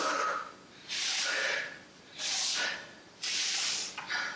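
A woman breathing hard from exertion during fast plank knee tucks: four forceful breaths, about one a second.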